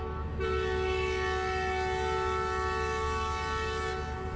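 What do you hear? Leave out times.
Diesel locomotive's air horn heard from a coach down the train.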